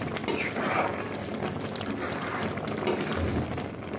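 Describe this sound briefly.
Thick carrot halwa bubbling hard in a pan on the stove, a dense run of small pops and sputters, with a spatula now and then stirring and scraping through it.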